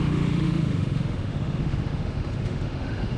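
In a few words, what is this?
vehicle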